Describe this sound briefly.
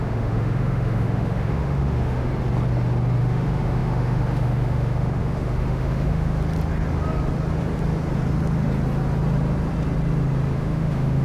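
Car being driven: a steady low rumble of engine and tyre noise.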